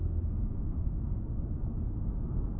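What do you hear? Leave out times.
Cabin noise of a 2005 Audi A6 2.4 V6 driving at road speed: a steady low engine drone mixed with tyre and road rumble.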